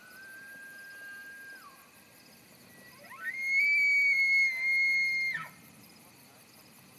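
Bull elk bugling. A distant bugle holds a high whistled note and fades out about two seconds in. Then a louder bugle sweeps steeply up to a high, piercing whistle, holds it for about two seconds and drops away, and another bugle starts right at the end.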